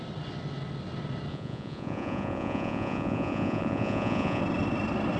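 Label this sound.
aircraft engine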